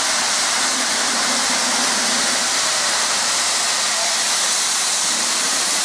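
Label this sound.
hiss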